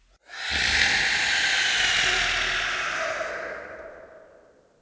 Nazgul Scream 1
All my sounds were created for a motioncomic I created called: Kay & Gojiah... I did not create these from scratch, but instead, remixed stock sounds of different roars, growls, breathing, etc. and fiddled with their settings until I got a sound I felt satisfied with. I thought the best thing to do with them after the project was done is to share.
Nazgul, unearthly, creature, Demon, evil, monster, Nazgul-scream